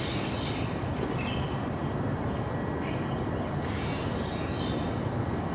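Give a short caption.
Wild songbirds giving many short chirps and chip calls at irregular intervals, over a steady rushing background noise.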